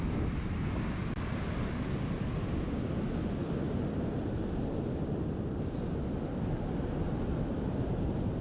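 Ocean surf breaking on a beach, a steady wash of noise, with wind buffeting the microphone.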